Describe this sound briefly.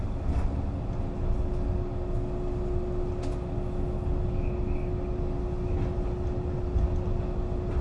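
Interior sound of the O'Hare airport people mover, a rubber-tyred automated VAL 256 tram, running along its guideway.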